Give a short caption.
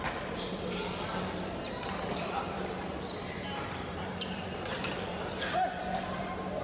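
Badminton rally in a large echoing hall: sharp racket strikes on the shuttlecock and short sneaker squeaks on the court floor.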